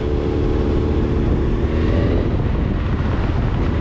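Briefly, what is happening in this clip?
Motorcycle engine running while riding, its note coming and going in several stretches, over a heavy steady rumble of wind on the microphone.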